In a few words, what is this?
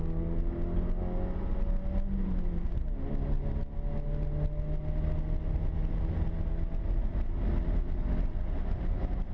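car engine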